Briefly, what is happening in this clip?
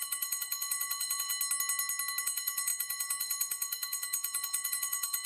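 Westclox Big Ben alarm clock's alarm ringing: its hammer beats rapidly and evenly on the bell, a continuous metallic ringing that keeps up without a break.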